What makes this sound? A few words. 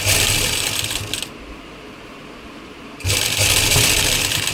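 sewing machine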